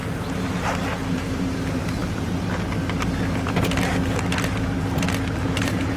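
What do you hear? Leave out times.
A vehicle's engine running steadily, a constant low hum with a steady drone.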